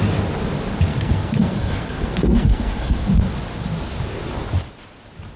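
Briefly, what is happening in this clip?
Dull low thumps and rustling over room noise, as the officials at the desk microphones get up and move away.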